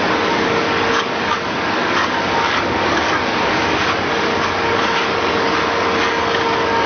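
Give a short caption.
A machine motor running with a steady drone and a constant whine.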